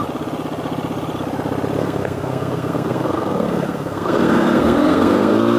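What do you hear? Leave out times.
Single-cylinder four-stroke dirt bike engines running at low speed.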